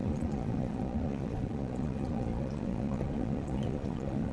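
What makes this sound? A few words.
background noise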